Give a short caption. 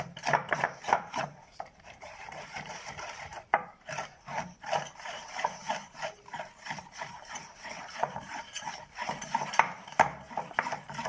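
A whisk worked by hand through thick chocolate whipped cream in a ceramic bowl, with rapid, continuous scraping and stirring strokes against the bowl.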